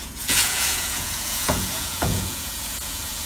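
Beef roast sizzling in hot oil in a stainless steel pot. The sizzle flares up loudly about half a second in, as the roast is turned onto its raw side to brown. Two short knocks follow, from the tongs against the pot.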